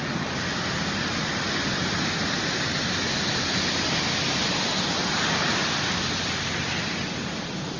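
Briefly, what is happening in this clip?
Rough ocean surf, about 4 to 6 feet, breaking and washing ashore: a steady rushing noise that swells a couple of times as waves break.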